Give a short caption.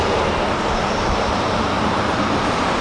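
Steady street traffic.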